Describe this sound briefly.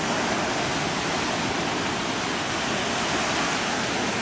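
Ocean surf washing up a beach close by: a steady rushing hiss of breaking waves and foam with no distinct single crashes.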